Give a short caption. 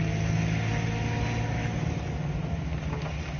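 Vehicle engine heard from inside the cabin.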